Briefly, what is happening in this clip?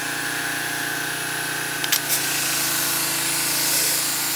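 Pressure washer running steadily.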